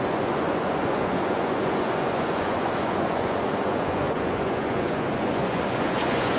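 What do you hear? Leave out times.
Waterfall.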